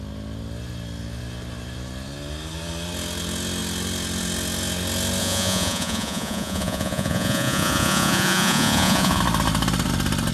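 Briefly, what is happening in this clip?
Small two-stroke kids' dirt bike riding a grass track, its engine revving up as it comes near.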